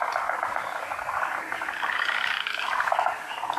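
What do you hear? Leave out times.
A chorus of many frogs calling at once: overlapping repeated croaks and fast pulsed trills.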